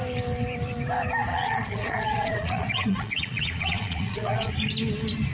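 A rooster crowing faintly, one long drawn-out call through the first couple of seconds. Small birds give a quick run of high chirps about halfway through.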